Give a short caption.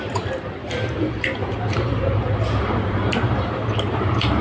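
Close-up eating sounds: wet chewing and lip smacks as pieces of mutton fat curry are eaten by hand, with scattered sharp wet clicks over a low steady hum.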